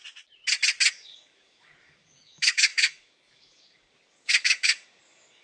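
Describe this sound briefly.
Eurasian magpie chattering: bursts of a rapid rattling call.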